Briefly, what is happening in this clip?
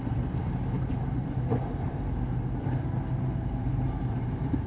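SRT Red Line electric commuter train running: a steady low rumble and hum.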